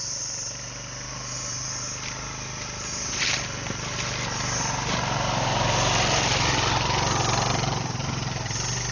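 Vintage Honda trail bike's small single-cylinder four-stroke engine running at idle. It grows louder from about halfway through. A sharp knock comes about three seconds in.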